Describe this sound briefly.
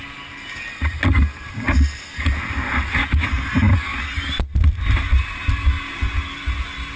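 ATV engine running steadily as the quad rides.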